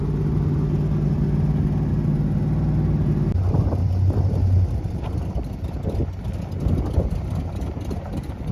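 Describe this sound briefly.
1970 Plymouth Road Runner V8 on freshly installed Six Barrel triple two-barrel carburetors, idling steadily.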